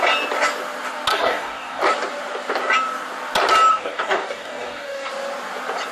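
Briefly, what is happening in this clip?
Excavator engine running steadily while its hydraulic wood-splitter attachment clanks and knocks against metal and the sawn wood rounds it works on, with sharp clanks and cracks coming irregularly and many times over.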